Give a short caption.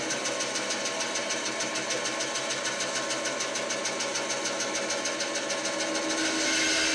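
Vintage Craftsman 12-inch bandsaw switched on for its first test run after a rebuild, starting up and running steadily with a fast even beat.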